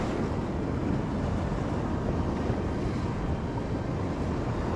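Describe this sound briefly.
Sea waves breaking and washing over rocks at the water's edge, a continuous rushing surf.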